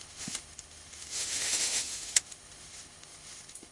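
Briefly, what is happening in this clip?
Winter clothing and gear rustling close by in several short bursts.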